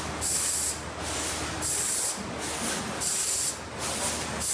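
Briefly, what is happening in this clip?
Lemon packing-line machinery running.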